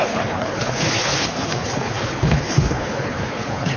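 Steady noisy background of an indoor football hall with faint players' voices, and a dull low thump a little under three seconds in.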